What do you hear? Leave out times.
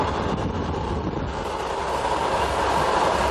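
Passenger train running, heard from inside a carriage: a steady rumble and rush of wheels on rail.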